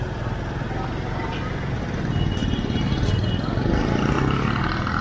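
Motorcycle engine running at low speed with a steady low note, amid the noise of slow, congested street traffic.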